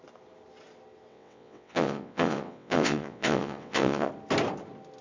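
Six hard thuds, about two a second, starting about two seconds in: a bed rail on a Ford F250 pickup being pounded down into place by hand.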